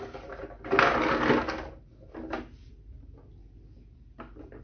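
Plastic toy train being handled on a tile floor: a sharp knock at the start, a short scraping, rattling clatter about half a second in, a smaller one a moment later, then a few faint clicks.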